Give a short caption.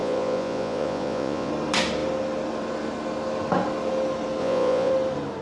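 Multipro 160A inverter welding machine humming steadily, its cooling fan running, with three sharp knocks of handling.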